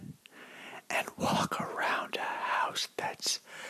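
A man whispering close to the microphone, with a short pause near the start.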